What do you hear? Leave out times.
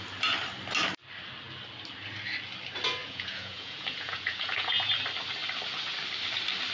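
A luchi deep-frying in hot oil in an iron kadai: steady sizzle and crackle of bubbling oil.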